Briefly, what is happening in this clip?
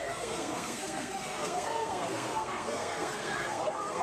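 Many young children's voices chattering and calling out over one another.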